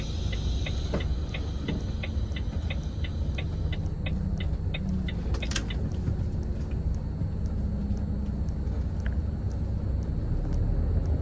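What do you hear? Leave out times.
Volvo FH16 truck's diesel engine running low in the cab as it drives slowly.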